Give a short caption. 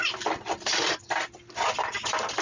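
An animal's voice: short, broken whines repeated again and again.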